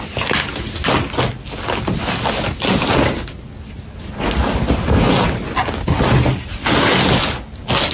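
Woven cloths rustling and brushing over a wooden table as they are handled, unfolded and laid flat, in a series of soft, irregular swishes, the loudest about six seconds in.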